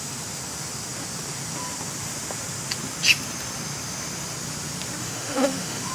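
Insects droning steadily at a high, even pitch, with a brief sharp sound about three seconds in and another short sound near the end.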